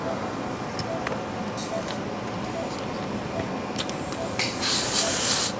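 A burst of gas hissing for about a second near the end: carbon dioxide escaping through a laparoscopic umbilical trocar as it is pushed into the insufflated abdomen. A faint beep repeats about once a second.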